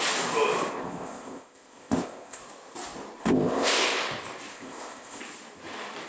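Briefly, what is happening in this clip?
Large sheet of vinyl flooring being lifted and handled: the stiff sheet rustles and flaps.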